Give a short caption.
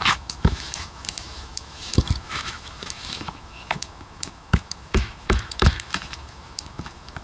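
Repeated sharp knocks of a blade chopping and being batoned into a rotten pine log.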